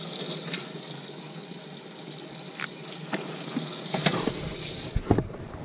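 Bass boat live well with water spraying and running into it, a steady hiss that cuts off about five seconds in. A few knocks and handling thumps come just before it stops.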